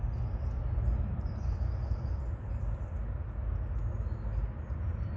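Steady outdoor rushing noise, deepest in the low range, with faint short high chirps of small birds now and then.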